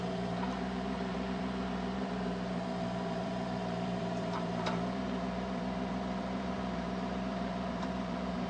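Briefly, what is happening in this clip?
Kubota diesel engine of a Bobcat E32 mini excavator running steadily while the machine swings its upper structure and works its boom and arm.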